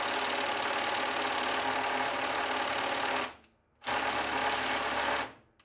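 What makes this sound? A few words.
impact driver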